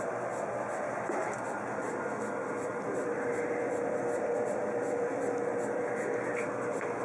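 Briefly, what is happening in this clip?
Steady hiss with a faint hum and the light rubbing of a handheld phone being moved about.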